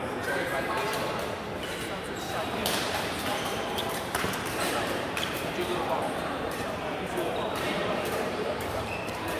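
Badminton rackets striking the shuttlecock in a rally, a series of sharp pops at irregular intervals, over the echoing chatter of a busy sports hall with several courts in play.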